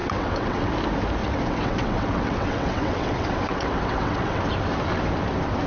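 Steady rain falling, an even hiss with four sharp ticks standing out from it.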